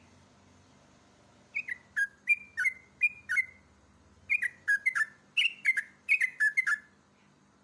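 Yellow-vented bulbul (trucuk) singing two bursts of quick, bubbly, falling whistled notes. The first starts about two seconds in, and the second follows a little after the middle; each lasts about two seconds.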